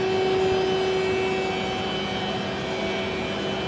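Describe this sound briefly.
Jet aircraft engine noise on an airfield.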